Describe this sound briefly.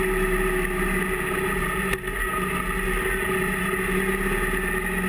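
Motorcycle engine running at a steady cruising speed, heard on board the moving bike, its pitch holding nearly level throughout.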